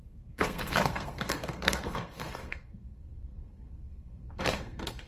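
Plastic bag of shredded cheese crinkling as it is handled, in two spells: a longer one about half a second in and a shorter one near the end.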